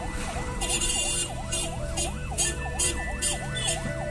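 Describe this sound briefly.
Ambulance siren on a fast yelp.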